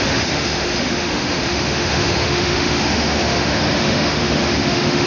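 Fishing vessel's engines and deck machinery running: a loud, steady drone with a constant hum running through it.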